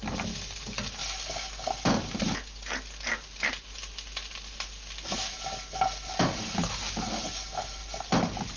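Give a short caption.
Sliced onions sizzling in oil in a frying pan while a spatula stirs and scrapes them, with frequent knocks against the pan.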